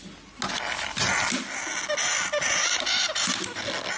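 Thin clear plastic takeout container being handled and its lid worked open: a quick run of sharp plastic clicks and crackles starting about half a second in.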